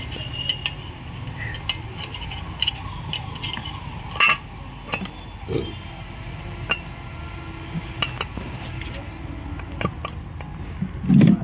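Steel engine parts clinking and tapping as mass-balancer shafts and their gears are handled and meshed by hand in an open crankcase: scattered sharp metallic clicks, a few louder ones through the middle, and a heavier knock near the end.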